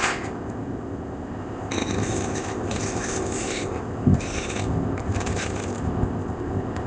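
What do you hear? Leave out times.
Plastic toy cutting fruit being handled.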